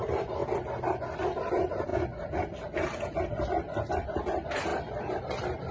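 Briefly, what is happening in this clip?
Saint Bernard dog panting, a quick, even, continuous rhythm of breaths.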